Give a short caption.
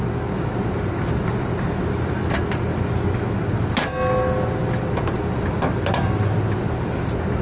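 A few sharp knocks and clicks as a metal water heater access panel is fitted and fastened onto an Airstream's aluminium side.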